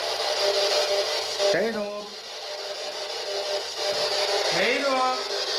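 Spirit box radio sweeping through stations: loud, steady static with two brief voice-like fragments, one about one and a half seconds in and one near the end.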